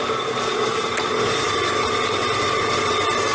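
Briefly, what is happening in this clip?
Electric mixer running steadily, its beaters creaming butter, sugar and eggs in a metal bowl.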